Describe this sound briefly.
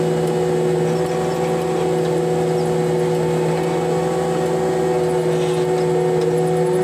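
Cat 289D3 track loader running steadily while working a dozer blade, heard from inside the cab: a constant diesel drone with a steady whine over it.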